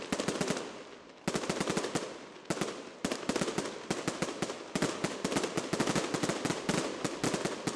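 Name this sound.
fireworks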